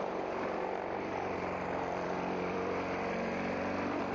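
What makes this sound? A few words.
lawn mower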